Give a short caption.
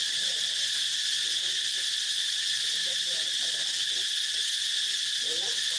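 Steady high-pitched drone of a forest insect chorus, with faint voice-like calls underneath a few times.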